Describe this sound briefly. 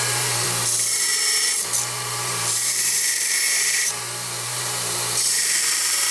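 A small bench belt sander runs with a steady motor hum while a high-carbon steel knife blade is ground on its narrow belt to put in the bevels. The grinding hiss swells and drops again and again as each pass of the blade starts and stops.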